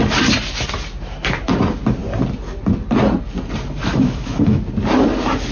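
Ribbon being untied and pulled off a cardboard gift box, with irregular rustling, scraping and light knocks as the box is handled.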